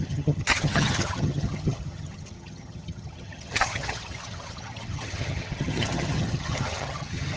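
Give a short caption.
Small waves lapping and splashing over sand and pebbles at the water's edge, with wind buffeting the microphone in gusts.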